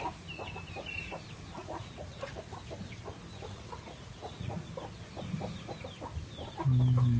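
Young chickens clucking softly, with faint high peeps and many light ticks throughout. Near the end, a low steady hum sounds for under a second.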